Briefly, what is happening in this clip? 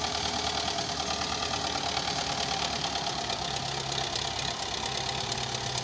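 Belarus 510 tractor's four-cylinder diesel engine running steadily under load while it pushes soil with its blades.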